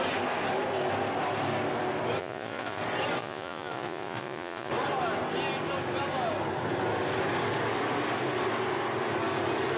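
Several dirt-track sport modified race cars running at speed. Their engines make a steady, loud drone, with pitch rising and falling as they rev through the turns.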